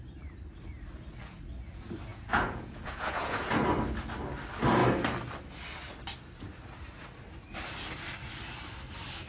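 Blue paper shop towels being handled and rubbed, rustling in a few short bursts, the loudest about four and a half seconds in.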